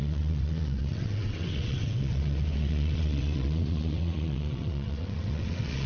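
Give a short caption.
Vintage Soviet cars and army jeeps driving past one after another, each engine rising in pitch as it pulls away, several times over. A crowd of onlookers chatters alongside.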